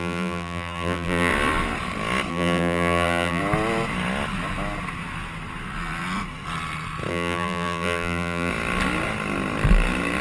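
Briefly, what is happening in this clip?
Dirt bike engine heard from the rider's helmet camera, revving up and dropping back again and again as it accelerates and shifts across rough ground, with a steady rush of wind noise over it.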